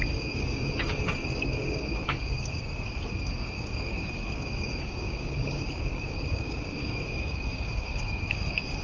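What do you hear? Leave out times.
Crickets chirring steadily in a night chorus at one unchanging high pitch, over a low, even rush of running water from a small garden fountain.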